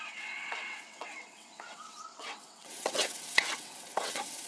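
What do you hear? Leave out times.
Spatula scraping and knocking against a wok while fried rice with egg, shrimp and carrot is stir-fried, with stretches of sizzling.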